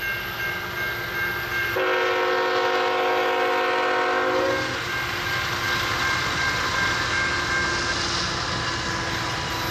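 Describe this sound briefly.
Multi-chime air horn of the lead diesel locomotives on a loaded coal train, sounded in five blasts (long, short, long, short, long), warning at a grade crossing. Between blasts the locomotives' diesel engines and the train rumble steadily, growing louder as they approach.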